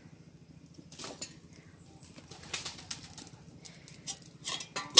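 Kitchen utensils knocking: a few light knocks, then one sharp loud clatter near the end, over a steady low hum.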